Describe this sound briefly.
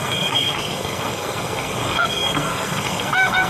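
Geese honking in scattered bursts of several calls at a time.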